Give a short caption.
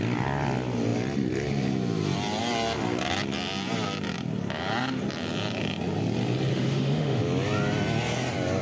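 Several motocross dirt bike engines revving and accelerating as the bikes ride past on a dirt track, their pitches rising and falling with each throttle change and overlapping throughout.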